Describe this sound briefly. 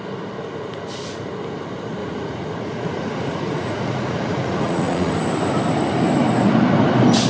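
Northern Class 156 'Super Sprinter' diesel multiple unit running along the platform.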